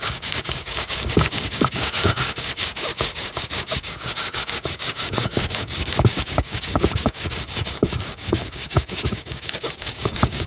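800-grit wet sandpaper on a flat micarta block rubbed back and forth in quick, even strokes over a steel knife blade lubricated with WD-40. This is hand-sanding to clean up an electrochemically etched marking.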